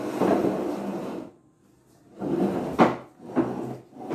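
Furniture being shifted and handled: a scrape lasting about a second and a half, then, after a short pause, a run of knocks and shorter scrapes, the sharpest knock about three seconds in.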